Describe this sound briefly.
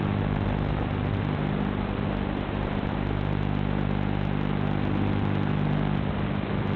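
Steady low buzz over loud hiss that holds the same pitch throughout, without the rising and falling whine that motors changing throttle would make. This is typical of noise on the audio channel of an analog FPV video link.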